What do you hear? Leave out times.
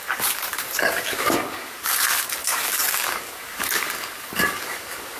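Footsteps.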